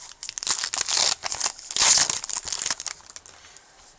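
The foil wrapper of a hockey card pack crinkling as it is torn open, in two rustling spells, the louder one about two seconds in.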